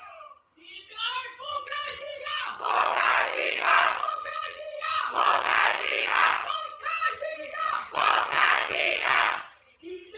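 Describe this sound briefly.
Call-and-response chant: a woman's voice chants over the PA, and a crowd shouts back after each line.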